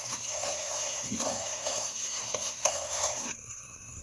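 Plastic-gloved hand squishing and kneading mashed potato with spices in a steel bowl: soft, irregular squelching and crinkling, with a couple of sharp clicks a little before it cuts off suddenly about three seconds in.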